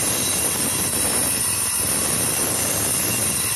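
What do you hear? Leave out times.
Large angle grinder with a cutting disc slicing through a stone kerb, a loud steady grinding whine with a hissing edge.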